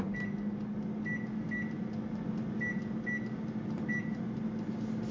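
Air fryer's fan running with a steady hum, while a microwave's keypad gives six short beeps as its timer is set.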